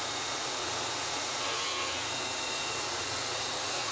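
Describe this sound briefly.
Mighty Viper V950 CNC vertical machining center milling metal under flood coolant: a steady hiss of spindle, cutting and coolant spray.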